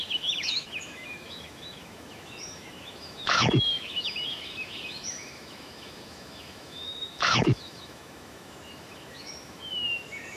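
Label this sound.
tractor engine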